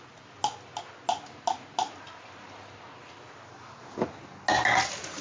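Five quick sharp taps against a stainless steel mixing bowl, knocking the last of the garlic-ginger paste off, each with a short metallic ring; then a louder double clatter near the end.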